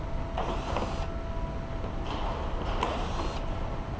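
Small power driver fitted with a T25 Torx bit spinning in two short bursts, the second longer, as it works the underbody screws, over a steady low hum.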